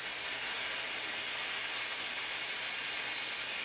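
Commercial 75 PSI steam cleaner jetting steam from its hand-held steam gun nozzle: a steady hiss showing the volume of steam the machine delivers.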